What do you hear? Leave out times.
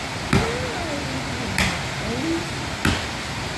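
Axe chopping into a standing tree trunk.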